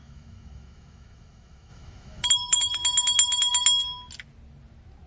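Small novelty bell rung rapidly by hand: a quick run of about fifteen strikes, about nine a second, ringing brightly for about a second and a half, starting a little before halfway through and ending with a small click.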